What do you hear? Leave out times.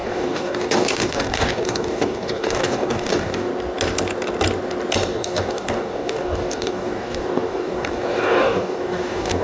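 Small plastic LEGO pieces clicking and tapping as they are handled and pressed together on a toy tractor: irregular sharp clicks, a few at a time, over a faint steady hum.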